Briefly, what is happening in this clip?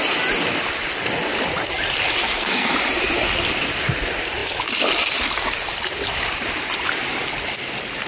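Shore ambience: a steady wash of wind and small waves on shallow water, swelling several times.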